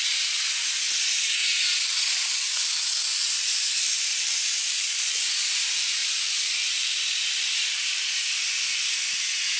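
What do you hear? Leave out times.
TOMIX N-scale model train, an electric locomotive hauling passenger cars, running on plastic elevated track.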